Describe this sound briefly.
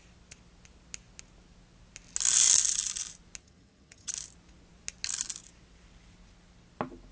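Tiny pixie micro-crystals shaken out of a small plastic vial, pattering and rattling onto a plastic nail-art tray in three pours.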